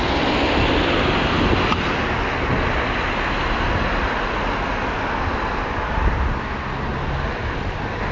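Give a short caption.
City street traffic: vehicles passing one after another.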